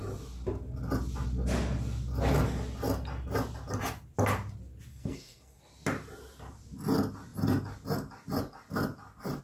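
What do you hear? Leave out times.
Large tailor's shears cutting through cotton lining fabric on a tabletop.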